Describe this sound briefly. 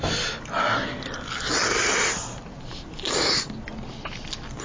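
Spicy instant noodles being slurped and chewed, in several separate short slurps and mouthfuls.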